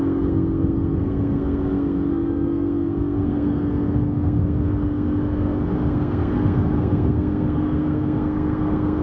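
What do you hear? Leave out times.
Motorcycle engine running at a steady cruise in its break-in phase, with wind noise on the microphone; the engine note holds steady and creeps up slightly in pitch over the stretch.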